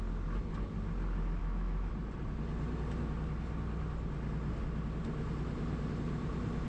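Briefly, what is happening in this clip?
1994 Dodge Cummins 5.9-litre inline-six diesel running steadily, heard from inside the cab, its engine note shifting a little a few times as it works the plow.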